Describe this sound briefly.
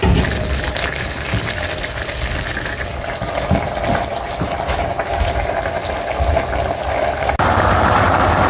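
A metal spatula knocks against a steel wok a few times while stirring pork and jackfruit.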